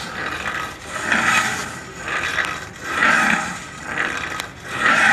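Khukuri blade being sharpened by hand: steel scraping in rhythmic back-and-forth strokes, about one a second, every other stroke louder.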